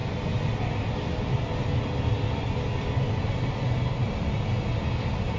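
Steady low hum and rumble of an underground metro station platform behind closed platform screen doors, with no train yet in the platform.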